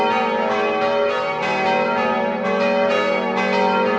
The church bells at the Mother Gods Procession day.